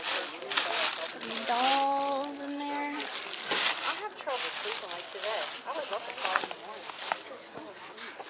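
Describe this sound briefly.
Thin clear plastic bag crinkling in a series of crackles as a hand grabs and handles it, over people talking.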